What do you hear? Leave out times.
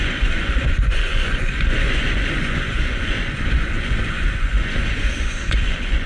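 Skis hissing and scraping over hard-packed groomed snow, with wind rumbling on the body-mounted camera's microphone during a downhill run.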